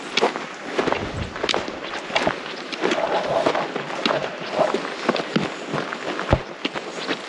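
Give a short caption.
Footsteps of a person walking across dry dirt and grass, irregular crunching steps at an unhurried pace.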